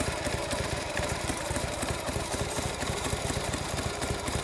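Kick-start-only custom Harley-Davidson chopper's V-twin engine running at low revs as the bike is ridden slowly, with a steady, even beat.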